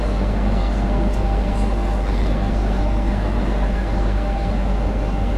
Soundscapes > Urban
Recording the moment when the train is stopped.